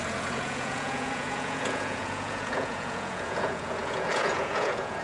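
Forklift's rebuilt Nissan K21 LP-gas engine running as the truck drives away, fading as it gets farther off. A few sharp knocks near the end, the first the loudest sound here.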